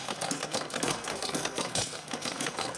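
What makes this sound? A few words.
model engine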